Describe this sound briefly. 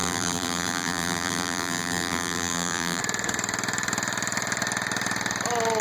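Straight-piped engine of a Gravely walk-behind tractor running steadily under load as it drives a rotary tiller through soil, its exhaust loud and unmuffled.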